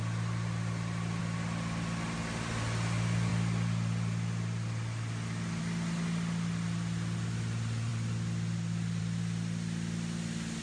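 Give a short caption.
Cessna 310's twin piston engines and propellers heard from inside the cabin in cruise flight: a steady low drone whose upper tone wavers slowly and regularly.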